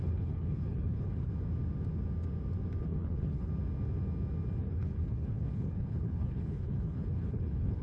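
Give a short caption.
Steady cabin noise inside an Embraer 190 airliner in its climb: a deep, even rumble of airflow and its two GE CF34-10E turbofan engines, with faint steady whining tones above it.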